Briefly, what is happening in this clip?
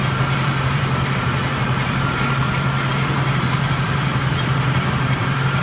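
Sawdust rotary drum dryer line running: a steady low machinery hum with a faint high whine above it.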